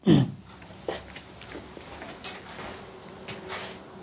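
A man makes one short throat-clearing breath right at the start, then the room goes quiet apart from a few faint scattered clicks.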